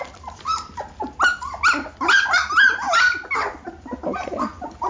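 A litter of young puppies yipping and whining over each other while playing: many short, high, rising-and-falling calls in quick succession.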